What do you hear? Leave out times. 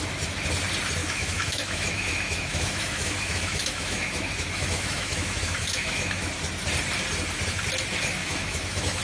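Rotary ointment filling machine running.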